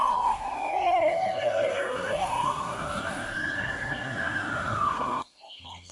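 Fire engine siren wailing: one long tone slides slowly down, sweeps back up and starts down again, with quicker chirping tones higher up. It cuts off sharply near the end, leaving fainter clicks and chirps.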